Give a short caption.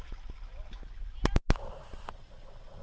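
Indistinct voices of people talking in the background over a steady low wind rumble on the microphone.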